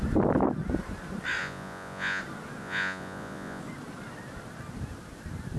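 Geese honking: three short, evenly spaced honks about one and a half seconds in, over a steady low rumble, with a louder low burst of sound near the start.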